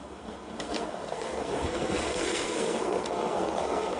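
Model railway locomotive running along the track, its small electric motor and gears giving a steady hum. There is a sharp click about half a second in and a few lighter ticks later.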